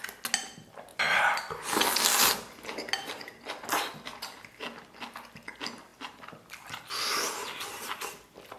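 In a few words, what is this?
eating noodles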